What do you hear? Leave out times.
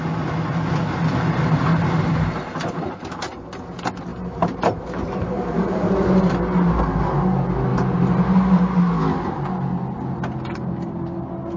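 Onboard sound of a Ligier JS P320 LMP3 car's Nissan V8 running at a steady, unchanging pitch while the car holds pit-lane speed.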